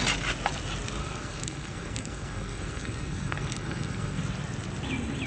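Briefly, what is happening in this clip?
Near-quiet outdoor ambience with a faint steady high-pitched whine.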